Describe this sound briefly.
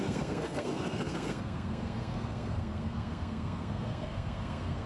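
A diesel locomotive hauling a passenger train passes close at speed, the coaches' wheels clacking over the rail joints in a steady rhythm under a loud rush of noise.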